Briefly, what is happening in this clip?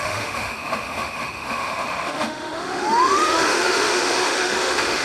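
Vitamix power blender puréeing zucchini into a thick sauce. It starts at a lower speed.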